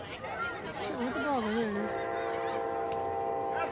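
A horn sounds one long, steady, unwavering note for about two seconds, starting about halfway in and cutting off suddenly near the end, over spectators talking.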